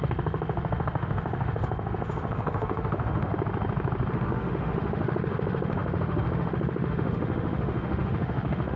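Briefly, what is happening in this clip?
CH-46 Sea Knight tandem-rotor helicopter.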